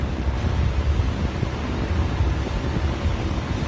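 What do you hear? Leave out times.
RHN diesel railcar's engine opening up as the train pulls away.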